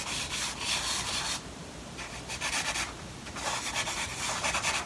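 Side of a charcoal stick rubbed across drawing paper in broad shading strokes: a faint scratchy hiss in about three long passes, ending in a short, sharper stroke.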